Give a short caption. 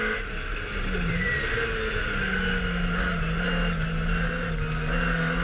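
1963 MG Midget's four-cylinder engine running hard on a race lap. Its revs are held high for long stretches and step down abruptly at gear changes.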